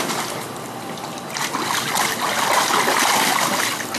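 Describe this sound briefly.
A Rhodesian Ridgeback splashing and sloshing water in a plastic kiddie pool, in two bouts.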